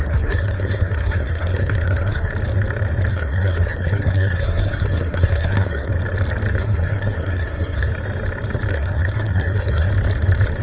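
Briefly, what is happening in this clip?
Steady low rumble of wind on the microphone and tyre noise from a bicycle rolling along an asphalt road, with no break or change.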